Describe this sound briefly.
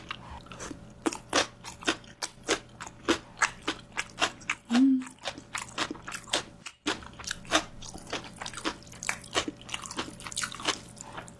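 Close-miked eating of crunchy green onion kimchi and saucy Chapagetti noodles: many sharp crunches and wet mouth clicks of chewing.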